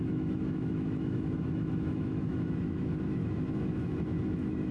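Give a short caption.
Boeing 767-300 airliner's turbofan engines and airflow heard steadily from inside the cabin in flight: a constant drone with a low hum and a thin high whine.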